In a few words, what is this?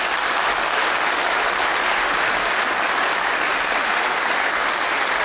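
audience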